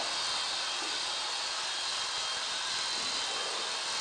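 Sure-Clip electric horse clippers running steadily with a thin high whine as the blades clip through a horse's thick coat.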